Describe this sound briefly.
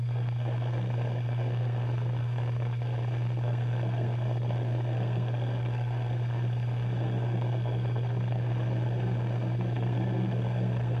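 Hitachi Deskstar 7K1000.C 500 GB 7200 rpm hard drive spinning with a steady hum.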